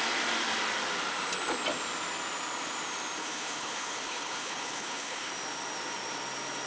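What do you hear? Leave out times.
Porsche Cayman race car heard from inside the cabin, its flat-six running at low speed as the car slows, under a thin high whine that slowly falls in pitch.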